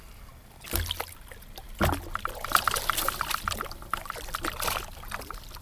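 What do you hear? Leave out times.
Water splashing and knocking against a kayak's side as a small hooked jack crevalle is landed by hand: irregular splashes and thuds over a steady low rumble.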